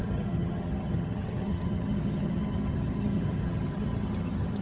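Steady machine hum, a single droning tone over a low, uneven rumble; its pitch steps up just before it settles.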